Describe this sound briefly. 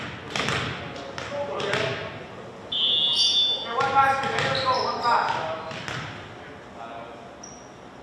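Volleyball rally in a reverberant gymnasium.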